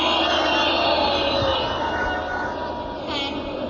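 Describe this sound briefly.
Large rugby stadium crowd: a steady din of many voices with chanting.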